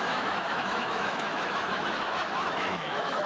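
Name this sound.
laugh track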